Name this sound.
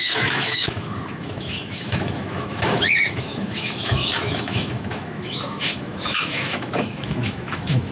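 bird cage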